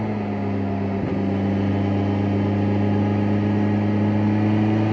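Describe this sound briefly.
BMW S1000XR's inline-four engine pulling in sixth gear at low rpm, running smoothly.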